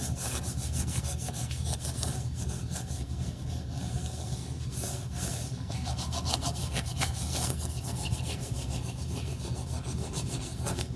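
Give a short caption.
A folded cloth pad on a tool rubbed back and forth over the leather of a slipper, a steady scrubbing, all over a low steady hum.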